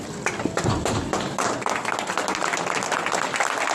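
A small group applauding by clapping hands. It starts with a few separate claps about half a second in and thickens into steady applause.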